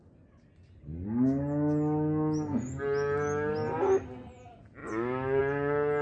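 Cattle mooing: three long, drawn-out moos in a row, the first starting a little over half a second in. Birds chirp faintly in the background.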